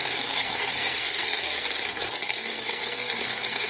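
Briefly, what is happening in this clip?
A few knocks as the blender cup is handled and set on its base.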